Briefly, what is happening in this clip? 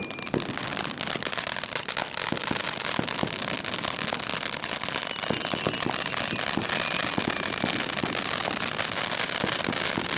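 Dominator Air Aid fireworks firing from several ground positions at once.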